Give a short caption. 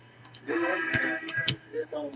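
A few scattered clicks from a computer mouse and keyboard, some in quick pairs, as a randomizer program is set up.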